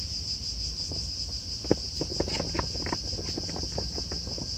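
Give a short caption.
Steady high-pitched chirring of insects by a pond, over a low outdoor rumble, with a few scattered sharp clicks.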